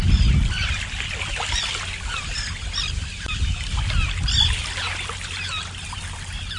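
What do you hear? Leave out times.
Wind buffeting the microphone over small waves lapping on a sandy shore.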